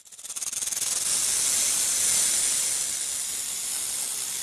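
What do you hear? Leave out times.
A rattlesnake shaking its tail rattle in a continuous dry buzz, the snake's warning signal.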